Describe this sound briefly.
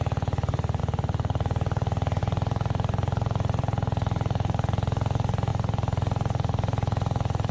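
Motorboat engine running steadily at a constant speed.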